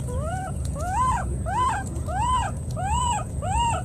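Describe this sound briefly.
Baby macaque crying.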